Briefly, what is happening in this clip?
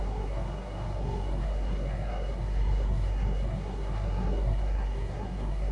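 Steady low hum of a Bangkok Airport Rail Link train standing at a station with its onboard equipment running, with several steady tones over it and a slow rise and fall.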